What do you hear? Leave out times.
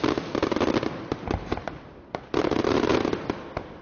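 Aerial fireworks display.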